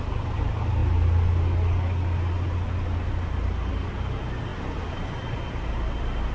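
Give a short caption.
Steady city street traffic: vehicle engines and tyres rumbling without a break.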